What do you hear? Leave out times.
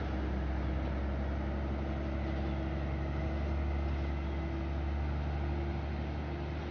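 Mack semi-truck's diesel engine running steadily as the tractor unit pulls a loaded shipping-container trailer at low speed.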